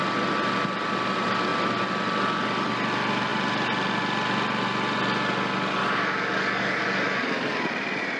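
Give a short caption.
Kawasaki engine running at raised throttle.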